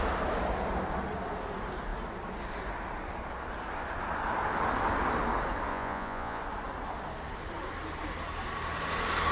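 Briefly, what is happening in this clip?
Street traffic noise: cars passing on the road, swelling and fading several times over a heavy low rumble.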